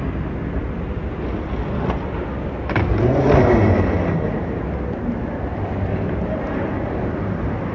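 Steady low rumble of a busy airport terminal hall, with a louder swell about two and a half seconds in that lasts about a second.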